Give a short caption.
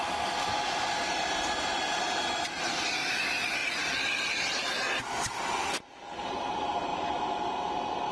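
Vacuum motor of an upholstery extractor whining steadily as its clear nozzle is drawn across a cloth car seat, sucking dirty water out of the fabric.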